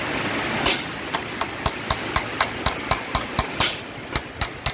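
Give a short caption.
Hammer blows on a metal pipe used as a drift, driving a timing-belt sprocket onto the crankshaft nose: sharp metallic taps in quick runs of several, with short pauses between runs.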